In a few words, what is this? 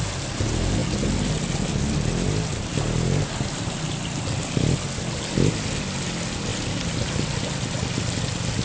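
motorcycle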